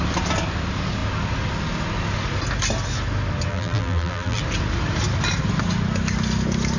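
Steady road traffic rumble, with an engine hum swelling from about halfway through. Sharp metal clinks of a ladle and steel bowls sound over it several times.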